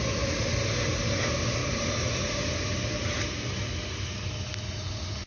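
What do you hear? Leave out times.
Passenger trains passing.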